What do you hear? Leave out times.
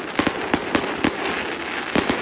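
Fireworks firing in a rapid, continuous barrage of bangs and bursts. It opens with one loud bang and a short lull.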